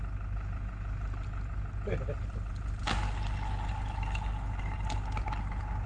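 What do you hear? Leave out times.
Wind buffeting the microphone in a low, steady rumble. About a dozen sharp clicks and knocks are scattered through it.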